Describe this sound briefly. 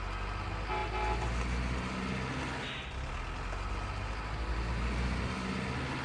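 Motor and gearbox of a WPL D12 RC pickup truck running as it drives, with its tyres rolling over stone paving.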